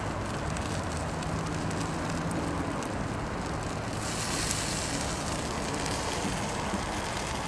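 T-bone steak sizzling over hot charcoal on a Weber kettle grill: a steady hiss that grows a little brighter about four seconds in.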